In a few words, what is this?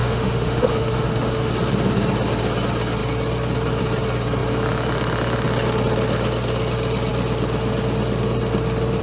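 tractor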